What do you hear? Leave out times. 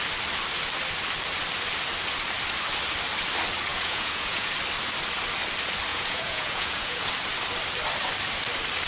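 Steady rain falling, an even hiss strongest in the upper range.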